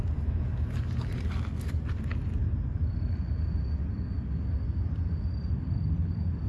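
Outdoor background noise: a steady low rumble with a few faint clicks, a thin steady high tone for a few seconds in the middle, and louder low thumps near the end.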